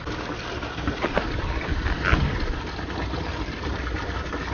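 Creek water running steadily, with a couple of brief knocks.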